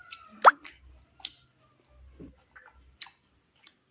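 Eating mouth sounds: one loud pop with a quickly rising pitch about two-thirds of a second in, then a few faint clicks.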